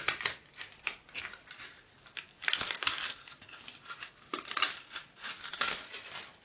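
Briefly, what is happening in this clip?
Thin 3D-printed plastic support material being snapped and peeled by hand off a printed pattern. It makes irregular cracking and crackling in quick clusters, with short pauses between them.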